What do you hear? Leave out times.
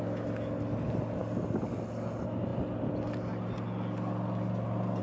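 Speedboat engine running steadily at speed as the boat passes, a low even drone.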